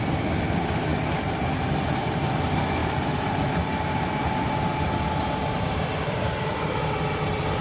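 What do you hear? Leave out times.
Valtra S352 tractor's six-cylinder diesel running at high revs under heavy load, driving a Valentini Demonio 2000 forestry mulcher through the PTO as its rotor grinds stubble, soil and roots.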